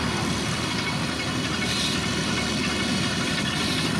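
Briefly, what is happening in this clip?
Tractor pulling a Krone round baler as it bales grass, the engine and baler running steadily with an even whine.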